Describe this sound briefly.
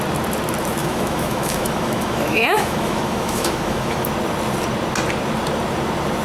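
Steady whirring of a room air conditioner, with hands working soft polymer clay and peeling a thin plastic texture sheet off it.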